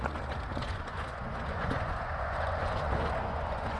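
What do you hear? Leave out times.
Specialized Rockhopper hardtail mountain bike riding a dirt trail: tyre noise with scattered clicks and rattles from the bike over the ground, and wind rumbling on the microphone.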